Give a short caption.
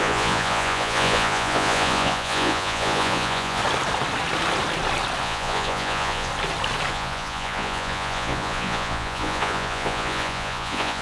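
Steady rush and trickle of swimming-pool water close by, with faint splashes from a person swimming across the pool.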